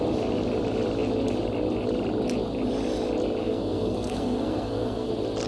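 A steady, many-toned droning hum with a slow wavering in it and a low rumble underneath, with a few faint clicks.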